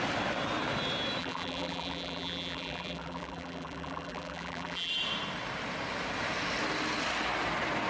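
Road traffic: vehicles passing on a city street, swelling as one goes by near the start and again toward the end, with a short horn toot about four and a half seconds in.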